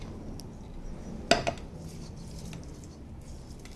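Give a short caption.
Hands rubbing coarse salt into a raw beef picanha on a wooden cutting board.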